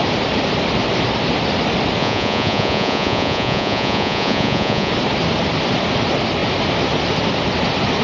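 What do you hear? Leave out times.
Whitewater rapids rushing steadily over rocks, a constant full noise of fast, broken water.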